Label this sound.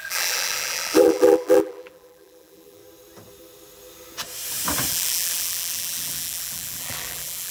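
steam locomotive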